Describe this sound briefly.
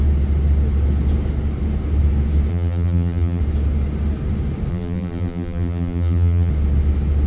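Steady low rumble with a faint constant hum, unchanging throughout. The outdoor unit's compressor is not running yet.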